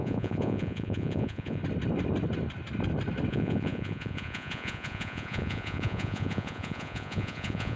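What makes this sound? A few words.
engine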